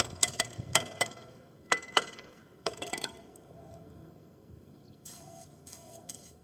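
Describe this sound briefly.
Steel trowel tapping a hollow ceramic brick to bed it into the mortar.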